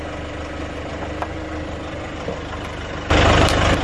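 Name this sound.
car and plastic toys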